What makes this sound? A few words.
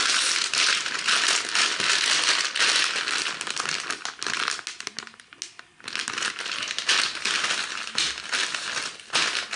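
plastic packaging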